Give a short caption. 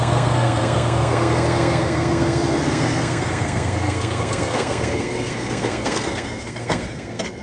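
Fendt 939 Vario tractor and Claas Quadrant 5300 big square baler running while baling hay.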